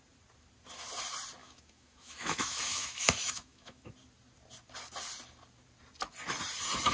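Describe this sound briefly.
Pages of an album photobook being turned by hand.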